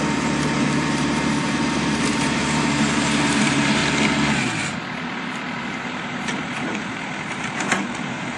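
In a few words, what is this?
tractor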